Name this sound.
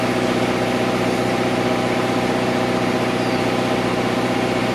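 golf driver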